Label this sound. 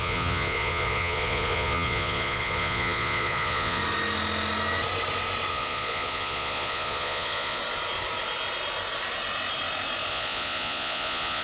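chop saw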